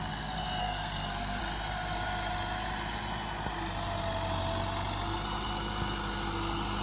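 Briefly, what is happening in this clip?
Massey Ferguson 375 tractor's four-cylinder diesel engine running steadily as it pulls a cultivator through the soil.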